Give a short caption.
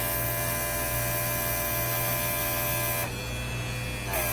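Airbrush compressor running with a steady electric hum, with air hissing from the airbrush as it blows over wet acrylic paint.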